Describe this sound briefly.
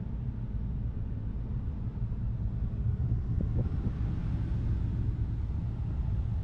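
Ford 5.0L V8 of a 2013 F-150 idling steadily, heard from inside the cab.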